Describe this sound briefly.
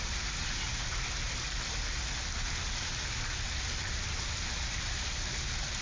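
Steady outdoor ambience.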